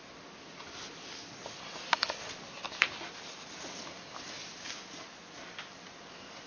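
Hamster scrabbling and digging in bedding shavings: rustling and scratching, with a few sharp clicks, the loudest about two and three seconds in.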